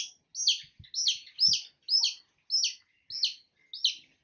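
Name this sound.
chick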